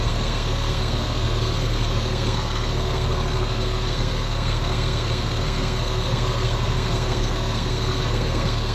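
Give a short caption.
An engine idling steadily: a low, even hum with a few faint steady tones above it, unchanging.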